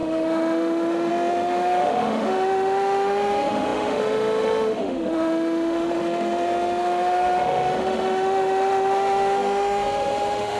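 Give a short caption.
Ford 289 Windsor V8 of a 1964 Mustang race car at racing speed, heard from inside the cabin.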